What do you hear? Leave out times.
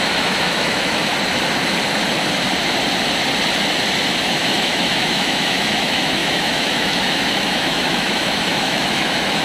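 Steady rushing of muddy floodwater pouring over a concrete river weir, an even roar with no change in loudness.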